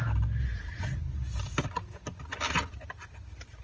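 A small box being opened by hand: a few separate clicks and scrapes of the lid and packaging.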